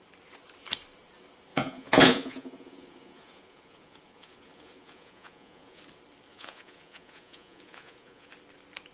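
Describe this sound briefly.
Four clunks and clatters of a ceramic serving dish on a wooden cutting board.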